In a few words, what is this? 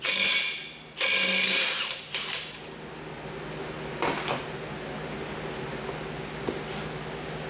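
impact wrench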